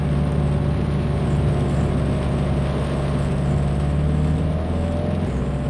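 A vehicle engine running steadily at low revs, a low hum whose note shifts about five seconds in, over a steady hiss of background noise.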